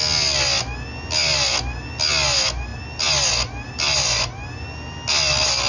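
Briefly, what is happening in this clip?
Electric chainsaw sharpener's grinding wheel humming.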